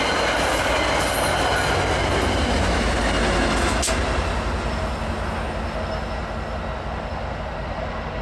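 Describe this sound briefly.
Amtrak San Joaquin passenger train of Comet coaches rolling past at close range.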